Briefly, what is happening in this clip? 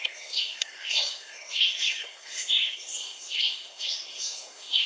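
A chorus of birds chirping, many short high calls following one another quickly and overlapping without a break.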